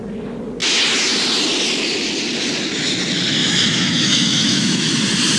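A steady rushing roar, aircraft-like, cuts in suddenly about half a second in and holds on. Shortly before it comes a brief, loud, quick downward zip in pitch.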